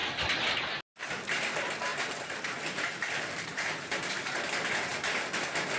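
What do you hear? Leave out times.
Hailstorm: hail and rain pelting down on roofs and concrete as a loud, dense clatter of many small impacts.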